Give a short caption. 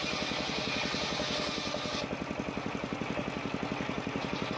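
Large circular saw running steadily while cutting waru (sea hibiscus) wood lengthwise into thin strips, the blade's hiss rising in several stretches as boards are fed through and easing between passes.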